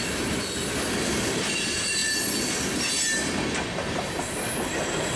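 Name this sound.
freight train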